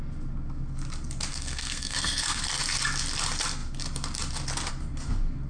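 Glossy trading cards being shuffled and flipped through in the hands: a quick run of papery rustles and light clicks, busiest in the middle.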